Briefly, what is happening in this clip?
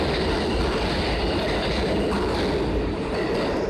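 R160 subway train pulling out of an underground station and running past the platform.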